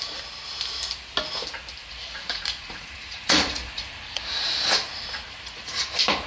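Scissors clicking and scraping at the top of a cardboard box, with scattered taps against the cardboard and one sharp knock about three and a half seconds in.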